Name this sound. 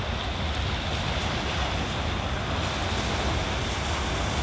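sea waves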